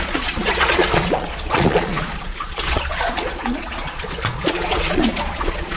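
Water sloshing and splashing as a goat moves in a pool of water in a rock hole, with scattered small knocks.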